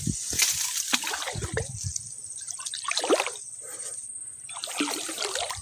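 Pond water sloshing and trickling in uneven splashes, with a few dull low thumps, as someone moves through the water. A faint steady high whine sounds throughout.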